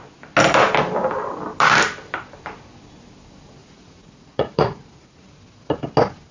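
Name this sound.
marble run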